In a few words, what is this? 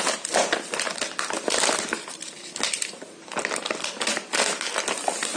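plastic bag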